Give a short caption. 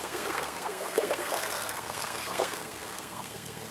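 Shallow water lapping and trickling in a steady wash.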